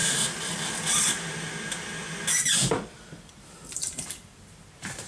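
Water running from a kitchen tap into a measuring cup for about three seconds, then stopping. A few faint knocks follow.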